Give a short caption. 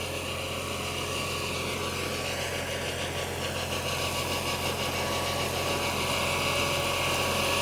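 IHC 633 tractor's diesel engine running steadily under load while pulling a rear-mounted drum mower through tall grass, growing louder as it approaches.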